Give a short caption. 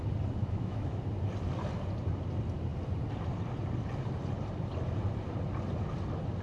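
Steady low rumble and hiss of an indoor pool hall.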